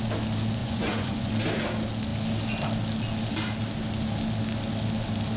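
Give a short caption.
Red onion wedges sizzling steadily on a hot stainless steel flat-top griddle as they are turned with metal tongs, with scattered light clicks of the tongs on the steel. A steady low hum runs underneath.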